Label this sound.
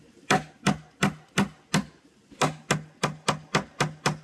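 wood strikes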